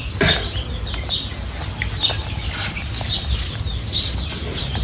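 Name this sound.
rooster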